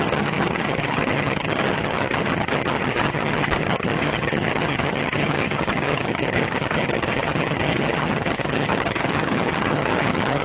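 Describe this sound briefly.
Helicopter in flight heard from inside the cabin: steady loud rotor and engine noise with a faint steady whine.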